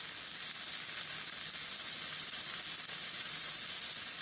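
Sliced carrots and broccoli sizzling in vegetable oil in a non-stick frying pan. A steady high hiss runs throughout, with a few small pops, one about three seconds in. The vegetables are nearly tender.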